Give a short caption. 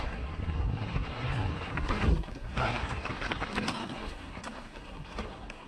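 Intense Tracer mountain bike riding over a rough, rooty trail: tyre noise and rattling knocks from the bike, with wind rumbling on the camera microphone.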